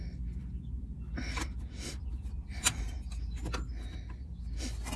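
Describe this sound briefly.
Irregular clicks and scrapes of a large oil-filter wrench and its handle being worked against the engine's oil filter to loosen it.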